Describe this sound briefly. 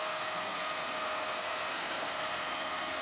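A fire engine's diesel engine idling steadily, with a steady whine of high tones over the running.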